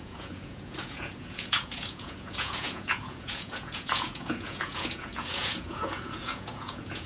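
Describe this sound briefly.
Close-miked chewing of fried rice eaten by hand.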